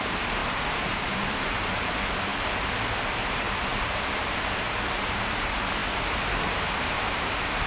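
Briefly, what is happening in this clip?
Steady hiss of heavy rain pouring down.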